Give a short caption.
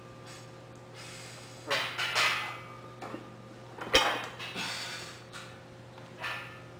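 Loaded axle bar being cleaned: short, hard breaths while setting over the bar.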